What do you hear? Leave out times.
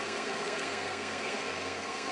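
Old metal lathe running steadily as it rough-turns a small metal part down in diameter, its motor and gearing giving a steady mechanical whine.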